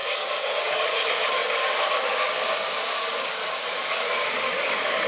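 Electric O gauge model trains running on three-rail track: the steady running noise of wheels on the rails and their geared motors.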